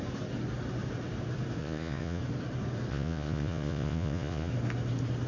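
Steady low hum of a grocery store's background noise, with a faint click about four and a half seconds in.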